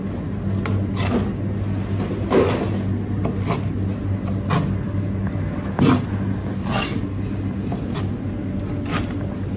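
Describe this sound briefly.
Kitchen knife cutting cobia fillet into cubes on a cutting board.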